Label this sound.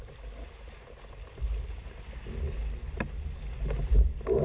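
sailboat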